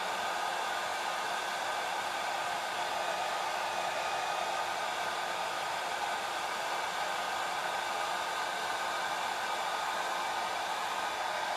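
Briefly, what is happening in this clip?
A white domestic duck splashing in a tub of water.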